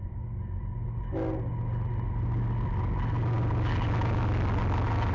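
CSX diesel freight locomotives passing close by: a short horn toot about 1.2 s in, then a steady low engine rumble and rising wheel and rail noise as the locomotives and boxcars go past.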